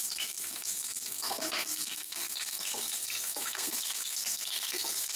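Cumin seeds, green chilies and bay leaves sizzling and crackling in hot mustard oil as a tadka (tempering), with a spatula stirring them in the pan.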